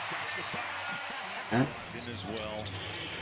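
NBA game broadcast audio: steady arena crowd noise with a basketball being dribbled on the court.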